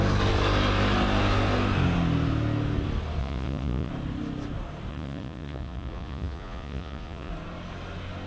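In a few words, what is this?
vehicle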